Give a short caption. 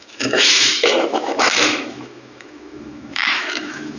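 Hands handling a plastic transforming robot figure.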